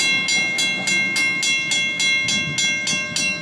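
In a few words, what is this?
crossing bell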